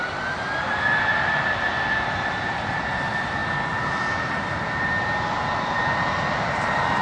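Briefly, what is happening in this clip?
Airbus A320-232's IAE V2500 turbofan engines running as the jet taxis and lines up, the noise rising and falling.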